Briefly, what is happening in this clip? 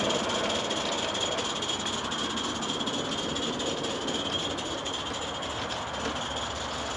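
Coal-fired Mamod live-steam locomotive running.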